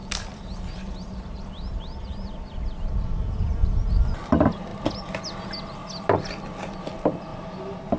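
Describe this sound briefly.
Knife chopping on a wooden cutting board: a handful of sharp, spaced knocks.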